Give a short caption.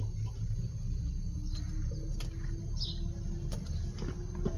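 A small open wood fire crackling with scattered sharp snaps while it is tended, over a low steady hum.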